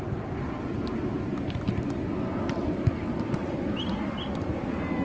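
Steady rush of wind and surf on an open beach, with a few soft knocks and a couple of short high chirps about four seconds in.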